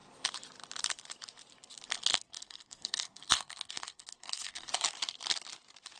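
Trading-card pack wrapper being torn open and crinkled by hand: a dense run of sharp, irregular crackles, loudest about halfway through.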